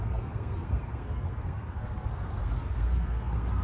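Insect chirping outdoors: short, high-pitched chirps repeating about twice a second over a low, steady rumble.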